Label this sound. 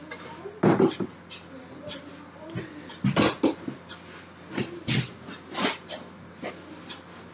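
spoon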